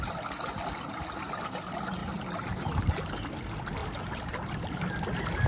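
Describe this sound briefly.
Outdoor ambience: a steady rushing hiss.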